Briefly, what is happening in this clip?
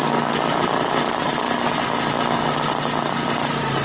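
Bajaj Boxer BM 125 X motorcycle's small single-cylinder four-stroke engine running while riding in town traffic.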